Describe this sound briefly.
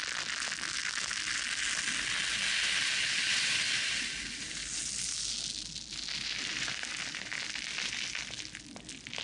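Foam-soaked sponges squeezed and rubbed against the ears of a binaural microphone, in about five long swells of soapy foam noise.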